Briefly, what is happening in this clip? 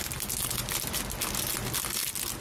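Thin plastic packaging crinkling and crackling in the fingers as a small wrapped plastic pot of glitter is unwrapped and handled.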